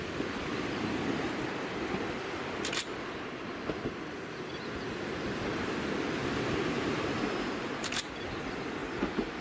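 Steady outdoor background hiss, with two short clusters of sharp clicks, about two and a half seconds in and again about eight seconds in.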